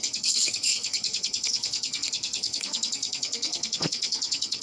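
Bar-winged prinia (ciblek) singing one long unbroken run of rapid, high chirping notes, about ten a second.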